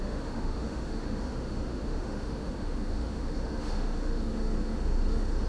Muhlenberg College Hillel, West Chew Street, Allentown, PA, USA - Dining Hall Closing
The sound of the dining hall being cleaned caught my attention while walking by minutes after its closing. There is a lot of metalic clanking and the sound of the vacuum is a constant, almost soothing sound.